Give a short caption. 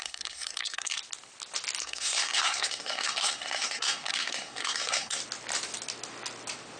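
Foil wrapper of a Yu-Gi-Oh Order of Chaos booster pack crinkling and tearing as it is opened by hand.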